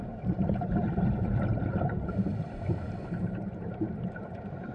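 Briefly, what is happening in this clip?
Underwater recording: a muffled low rumble that settles into a steady, pitched hum, typical of a boat engine heard through the water.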